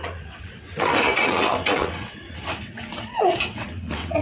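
A steel spoon clinks and scrapes against a flat tawa and a small steel oil bowl while oil is spread over a frying paratha. There are a few sharp clicks, a clattery stretch about a second in, and a short falling squeak a little past three seconds.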